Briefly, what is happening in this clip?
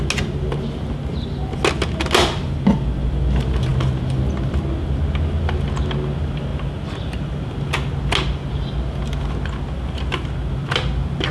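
Irregular plastic clicks and clacks from a Polaroid OneStep 600 instant camera being handled, its film door and parts opened and snapped shut.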